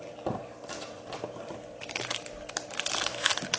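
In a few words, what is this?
card pack wrapper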